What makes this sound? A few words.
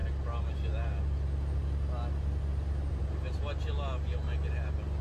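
truck engine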